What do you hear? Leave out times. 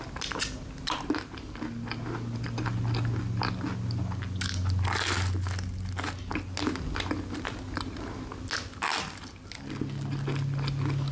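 Close-miked eating of a crisp waffle with whipped cream.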